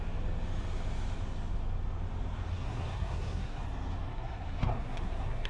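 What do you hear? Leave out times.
Cat 568 shovel logger's diesel engine running steadily under work.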